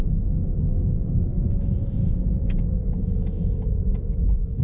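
Car driving, heard from inside the cabin: a steady low road and engine rumble with a faint hum above it, and two brief hissing swells about two and three and a half seconds in.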